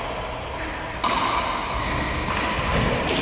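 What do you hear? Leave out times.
A racquetball being hit and striking the walls and floor of an enclosed court.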